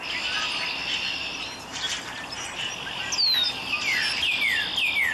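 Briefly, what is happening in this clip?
Male northern cardinal singing.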